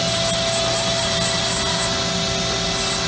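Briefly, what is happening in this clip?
Haas ST-20Y CNC lathe running with its spindle turning: a steady hum with several held tones, while the cutting tool is jogged in to touch off the face of the part.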